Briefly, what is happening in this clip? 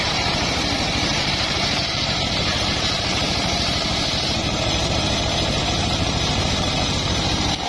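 Homemade circular sawmill's engine and blade running continuously while logs are fed through, together with a Stihl chainsaw running alongside, at a steady level.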